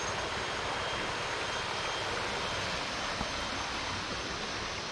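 Shallow river running over rocks and riffles: a steady rush of flowing water.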